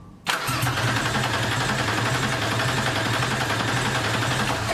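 Starter motor cranking a 3.2-litre VW VR6 engine on a stand, turning it over steadily without it catching. It cuts in suddenly about half a second in and stops near the end.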